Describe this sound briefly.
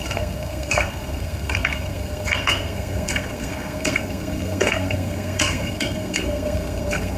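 Hoe blade chopping and scraping into soil.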